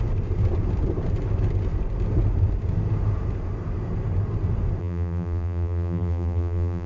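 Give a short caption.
Car driving along a road: a steady low rumble of tyres and engine.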